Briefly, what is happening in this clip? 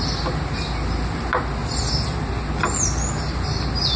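Small birds chirping busily throughout, with a few small sharp clicks from a caliper being handled against a distributor.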